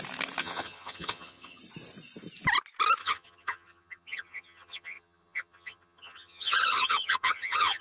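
Plastic packet of a new ball bearing crinkling as it is opened, then small birds chirping in short bursts about two and a half seconds in and again near the end.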